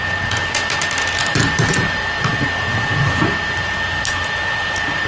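Plastic K'nex rods and connectors clicking faintly as they are handled and snapped together: a quick flurry of small clicks in the first half and one sharper click about four seconds in.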